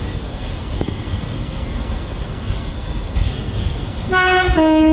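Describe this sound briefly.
A ScotRail Class 156 diesel multiple unit rumbles slowly in over the pointwork.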